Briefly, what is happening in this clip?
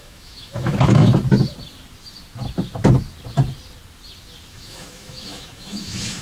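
Scattered knocks, bumps and rubbing of someone cleaning by hand low down by a camper's open fridge.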